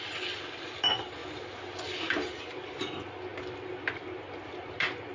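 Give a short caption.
Water poured from a steel tumbler into a pan of frying tomatoes and capsicum.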